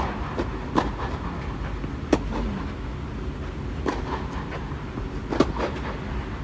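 Tennis rally on a clay court: a serve, then the ball struck by rackets back and forth, a sharp hit about every second and a half, with softer ball bounces between.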